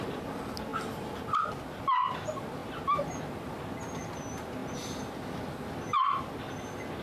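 Dogs barking in shelter kennels: four short, sharp barks at about one, one and a half, two and a half and five and a half seconds in, over a steady background hum.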